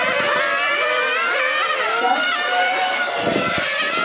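Several 1/8-scale nitro RC race cars, each powered by a small two-stroke glow engine, running at high revs. Their overlapping high-pitched whines rise and fall as the cars brake and accelerate through the corners.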